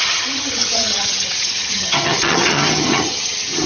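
Lemon-butter sauce sizzling steadily in a hot cast iron skillet of seared cod fillets. A few knocks and clatters about two seconds in, as the skillet goes onto the oven rack.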